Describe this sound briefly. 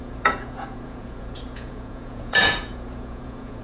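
Kitchen counter handling sounds.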